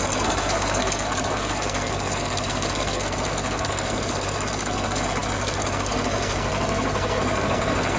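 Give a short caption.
A Case 360 trencher's engine running steadily as the machine is operated, with an even, continuous sound throughout.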